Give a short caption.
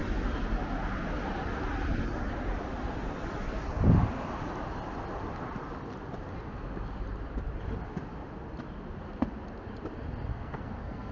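Road traffic on a town street: cars driving past, with a steady low rumble.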